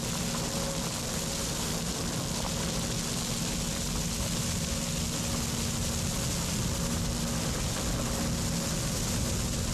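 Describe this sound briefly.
Kubota SVL compact track loader's diesel engine running steadily while crushed stone pours out of its tipped bucket in a continuous rush.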